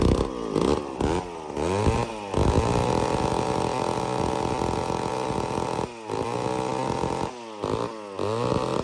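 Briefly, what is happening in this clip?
McCulloch Pro Mac 570 two-stroke chainsaw being pull-started: three short bursts on the starter cord.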